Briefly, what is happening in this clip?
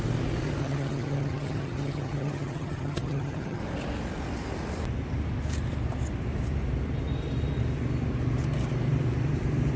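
Steady low rumble of road traffic and engines, with a few faint clicks.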